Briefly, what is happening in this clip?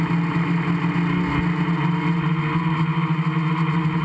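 Gaui 500X quadcopter's four electric motors and propellers running steadily in flight, heard close up from the onboard camera.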